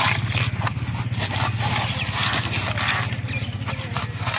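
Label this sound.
digging blade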